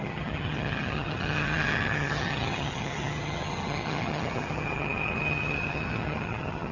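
Electric RC motorcycle's motor whining as it rides around. The pitch rises and falls with speed, climbing about one and a half seconds in and again around four and a half seconds in, over steady outdoor background noise.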